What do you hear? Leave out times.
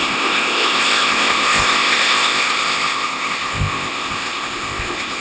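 River water rushing steadily, with a few dull low bumps.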